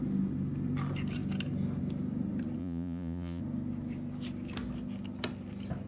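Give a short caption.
Plastic Lego bricks being handled and pressed onto a model: scattered small clicks and taps, over a steady low hum.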